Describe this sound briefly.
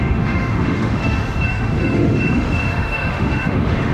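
A BNSF train passing close by.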